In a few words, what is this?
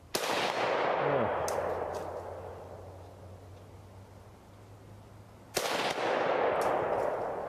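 rifle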